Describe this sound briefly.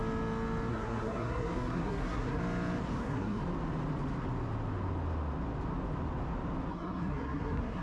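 Honda Civic VTi's 1.6-litre VTEC four-cylinder engine heard from inside the caged, stripped race cabin, revving hard and climbing through several quick upshifts.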